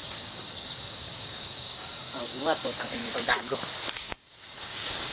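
Steady, high-pitched drone of insects in the grass and trees, with faint voices about halfway through. The sound drops out briefly near the end and fades back in.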